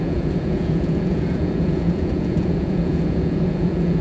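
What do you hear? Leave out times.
Steady cabin noise inside an Airbus A319 standing with its jet engines idling: an even rushing hum with a low, steady drone.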